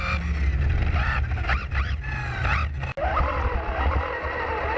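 Onboard sound of a Vaterra Glamis Uno RC buggy driving: its electric motor and drivetrain whine, rising and falling in pitch with the throttle, over a heavy rumble of wind and tyre noise on the car-mounted camera. A little over halfway through the sound cuts abruptly and the whine turns steadier.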